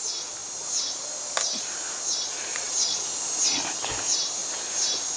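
Insect chirping outdoors: a steady run of high, short chirps about every two-thirds of a second. A single light click sounds about one and a half seconds in.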